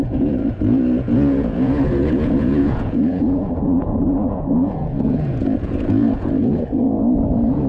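Off-road motorcycle engine being ridden hard, its pitch rising and falling over and over as the throttle is opened and closed.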